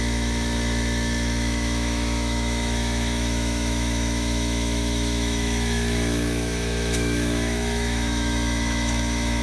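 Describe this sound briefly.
Air compressor running steadily with a low hum while a crusher's punch is forced through a desktop hard drive.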